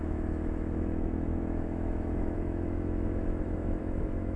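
Honda JA45 Cross Cub 110's air-cooled single-cylinder four-stroke engine with a Yoshimura aftermarket muffler, running at a steady cruise on the road. Its exhaust note holds an even pitch over a heavy low rush of riding wind.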